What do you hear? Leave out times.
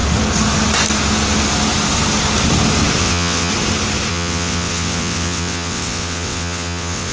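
A steady low mechanical hum from a machine running nearby.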